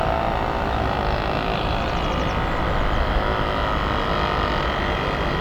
Poznan, balcony - eager weed-whacker
a man overdriving a string trimmer in the early morning hours. the machine grinding, chugging and roaring as it's eating itself into the exuberant grass.